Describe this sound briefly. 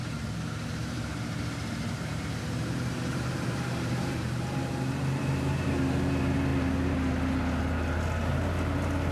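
Replica Sd.Kfz.231 eight-wheeled armoured car's engine running as it drives close past.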